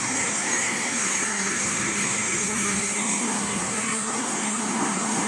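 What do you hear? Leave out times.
Bombardier Challenger 300's twin Honeywell HTF7000 turbofans running at taxi power: a steady jet engine sound with a thin high whine over it, swelling and easing slightly as the jet moves and turns.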